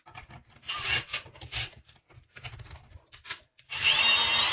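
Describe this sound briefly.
Cordless drill running in short bursts, its motor pitch rising and falling, with a screw clamped in its chuck standing in for a flathead bit on a wall outlet's screw.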